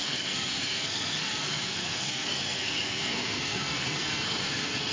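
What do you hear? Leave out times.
Industrial strawberry washing machine running: a steady hiss of water churning in the wash tank and spraying from the nozzle bars, with a low steady hum from the machine underneath.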